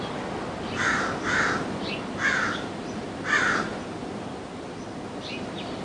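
A bird giving four short, harsh calls over about three seconds, with a few faint high chirps around them.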